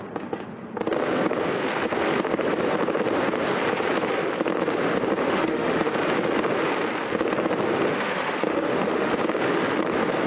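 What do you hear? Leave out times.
Fireworks display: aerial shells bursting.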